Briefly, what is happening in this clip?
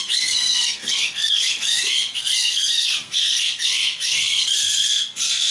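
A rabbit screaming in distress.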